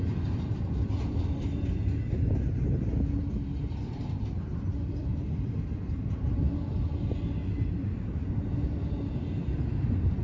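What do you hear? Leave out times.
Double-stack intermodal freight train rolling past at close range: a steady heavy rumble of steel wheels on rail with intermittent clicks.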